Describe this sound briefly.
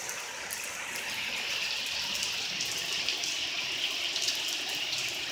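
Rain falling on a street and parked cars as a steady hiss with scattered sharp drop hits.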